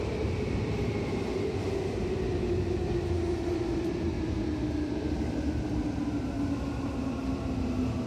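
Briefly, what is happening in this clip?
Seibu 2000 series electric commuter train running, with a steady rumble and a motor whine that falls slowly and evenly in pitch as the train slows.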